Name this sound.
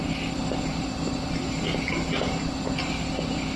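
chewing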